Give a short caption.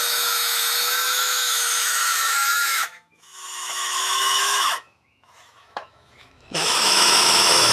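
Stanley FatMax circular saw cutting across a wooden rafter: the motor whine wavers and sags under load through several passes.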